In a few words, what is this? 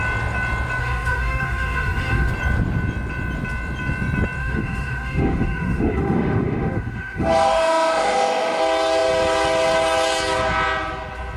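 train horn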